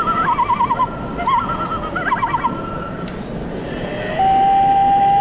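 Recorded common loon calls playing from the small speaker of a birdsong greeting card: several quavering tremolo calls over the first three seconds, then after a pause a long, steady held note starting about four and a half seconds in.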